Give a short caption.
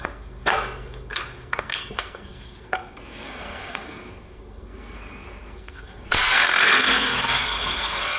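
Steel fittings and coil springs of a homemade spring bow clinking and knocking as it is put together by hand, in scattered sharp clicks and taps.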